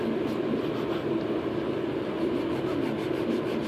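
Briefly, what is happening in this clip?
Hand nail file rasping back and forth along the edges of artificial nails in quick, repeated strokes, over a steady low hum.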